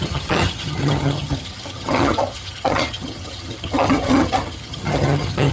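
Diced lamb liver frying in foaming hot butter: a steady sizzle broken by about six sharp, irregular crackles and pops, the moisture of the freshly added liver spattering in the fat.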